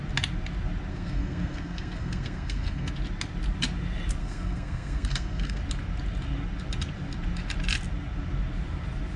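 Small metal and plastic CPU-cooler mounting parts clicking and tapping against a motherboard as they are handled and fitted around the socket, with a cluster of clicks near the end. A steady low hum runs underneath.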